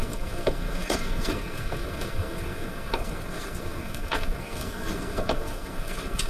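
Handling noise as a channel catfish is unhooked in a landing net on the boat deck: about half a dozen sharp knocks and clicks a second or so apart, over a steady low rumble with a faint hum.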